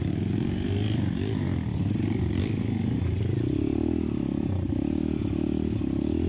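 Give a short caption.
Pitgang 140 XD pitbike's small single-cylinder four-stroke engine running under load as the bike is ridden, its revs rising and falling again and again.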